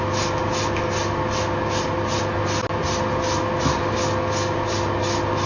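Rapid strokes of a bristle wave brush over short hair, a quick hissing swish about four or five times a second, over a steady faint hum.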